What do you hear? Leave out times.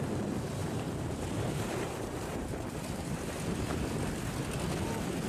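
Wind buffeting the microphone over rough sea and breaking waves, a steady noise with no clear engine tone.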